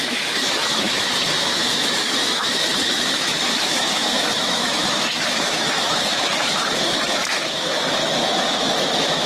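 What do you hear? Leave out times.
Steady outdoor ambience: an even hiss with a constant high-pitched drone and a few faint clicks.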